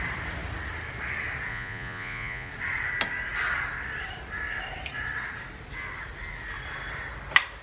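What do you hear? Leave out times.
Crows cawing again and again in the background, with three sharp clicks from kitchenware being handled.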